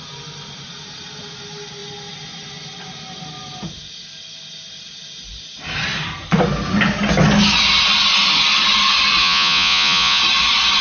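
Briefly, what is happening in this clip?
Compressed air hissing.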